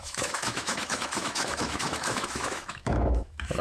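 A collapsible plastic accordion bottle of E-6 film-developing chemistry, freshly mixed with distilled water, being shaken hard, with fast continuous sloshing and rattling. A loud thump comes about three seconds in.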